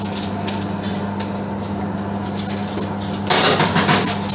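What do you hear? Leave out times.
Metal oven rack and door being handled: clattery scraping as the wire rack is pulled out.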